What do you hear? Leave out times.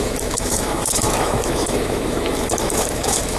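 Leopard feeding on a porcupine, faint and irregular sharp clicks and crunches as its teeth work at flesh and quills, over a steady low hum.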